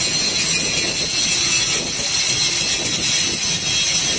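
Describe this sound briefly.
Forge-shop metalwork on a leaf-spring cleaver blank: hand-hammer and chisel work on the anvil.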